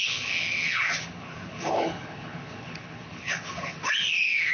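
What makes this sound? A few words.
baby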